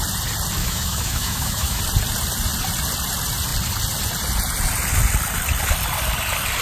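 A backyard pond's small waterfall splashing and trickling steadily, with a low rumble underneath; the sound breaks off for a moment near the end.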